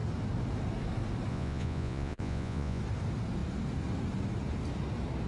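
A sport motorcycle engine running steadily, mixed with passing road traffic. The sound cuts out for an instant about two and a half seconds in.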